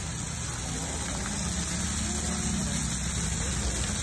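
Steady roar of a commercial gas wok burner under a steaming wok of chilli chicken gravy, growing a little louder about two seconds in.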